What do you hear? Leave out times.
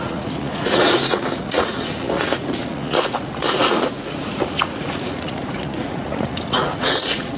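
Close-miked eating sounds: plastic-gloved hands pulling apart braised sheep's head meat.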